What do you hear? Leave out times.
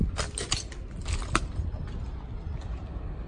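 Footsteps crunching and scraping on loose stone and gravel rubble, irregular crisp steps over a steady low rumble.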